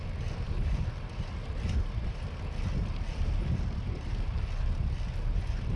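Wind buffeting the microphone of a camera riding on a moving bicycle: a steady, low, fluttering rumble of rushing air.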